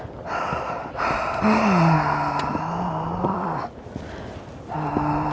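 Heavy, breathy exhalations of a worn-out hiker climbing a steep slope: three long out-breaths, the last two with a low voiced groan under them, and a short pause about four seconds in.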